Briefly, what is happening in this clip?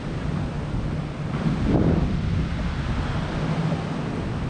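Wind buffeting the microphone over the wash of ocean surf.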